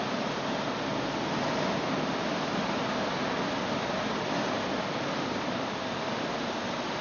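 A steady, even rushing noise with no distinct knocks, clicks or tones.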